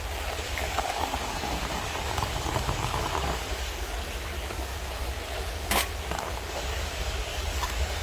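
Hot water poured from a camping pot into a metal mug for about three seconds, followed by a single sharp knock about five and a half seconds in.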